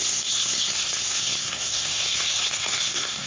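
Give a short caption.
Sliced onions sizzling in hot oil in a metal kadai, stirred with a large metal ladle.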